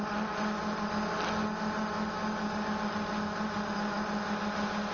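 Blade 350 QX2 quadcopter's brushless motors and propellers humming steadily in flight, heard up close from a camera on the airframe, over a low rumble of wind on the microphone.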